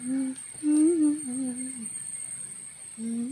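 A person humming a slow, wavering tune with closed lips, in three short phrases: one at the start, a longer one about half a second in, and another near the end.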